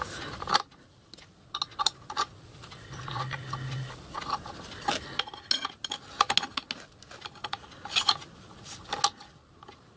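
Steel and brass lathe parts clicking and clinking irregularly as a clutch collar and steel rod are slid onto a small lathe's layshaft and pulley assembly by hand. A low background hum cuts off about half a second in.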